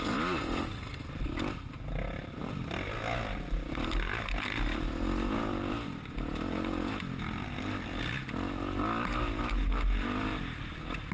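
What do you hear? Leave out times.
Yamaha dirt bike ridden along a woodland trail, its engine revving up and down with the throttle, heard close from the rider's helmet.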